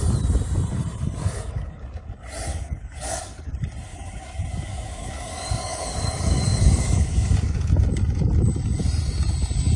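80mm electric ducted fan of a Freewing Avanti S model jet whining faintly at low taxi throttle as the jet rolls on its wheels, over a steady low rumble. The thin fan whine shifts slightly in pitch about six seconds in.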